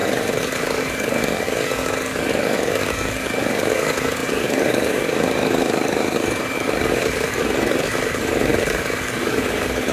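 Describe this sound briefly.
Electric hand mixer beating egg whites in a stainless steel bowl, a loud steady motor whir.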